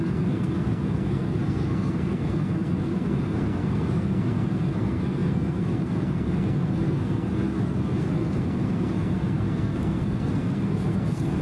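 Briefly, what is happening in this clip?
Cabin noise inside a Boeing 767-300 airliner taxiing: a steady low rumble from its engines at taxi power.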